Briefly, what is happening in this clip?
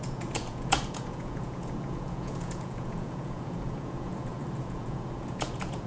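Computer keyboard typing.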